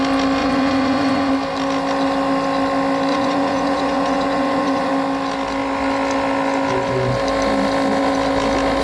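Van de Graaff generator running with a steady electric motor hum made of several steady tones.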